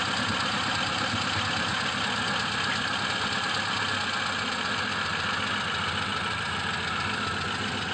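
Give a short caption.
Car engine idling as the car creeps forward, heard at ground level beside a wheel.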